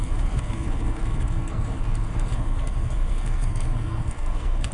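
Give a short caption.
A car driving at highway speed: steady engine and tyre noise, heaviest in the low end, without a break.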